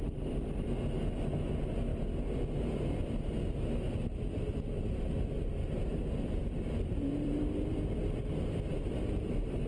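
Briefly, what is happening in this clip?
Car engine heard from inside the cabin while being driven hard on a race track, rising and falling in pitch through corners and gear changes over steady wind and road noise.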